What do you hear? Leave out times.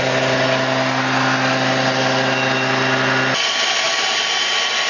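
Hammer mill running and grinding grain: a steady machine hum under a whirring rush.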